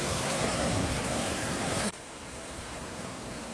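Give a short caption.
Sea surf breaking and washing over rocks: a continuous rushing roar that swells and ebbs.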